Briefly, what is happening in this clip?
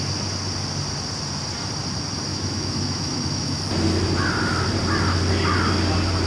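Steady high-pitched insect chorus of crickets or katydids over a low hum.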